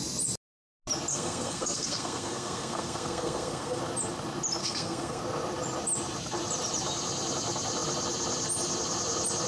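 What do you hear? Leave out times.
Small woodland songbirds giving short, high chip call notes, scattered irregularly.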